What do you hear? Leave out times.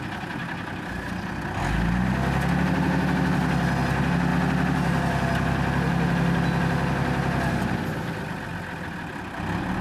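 Mercedes-Benz Unimog 406's six-cylinder diesel engine working a plough.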